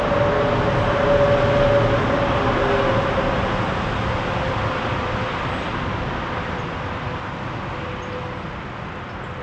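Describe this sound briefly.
Road traffic: vehicles passing by with a steady rushing noise.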